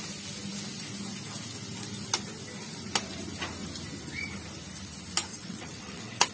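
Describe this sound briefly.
Metal slotted spoon stirring sautéing onion and ginger in a metal frying pan.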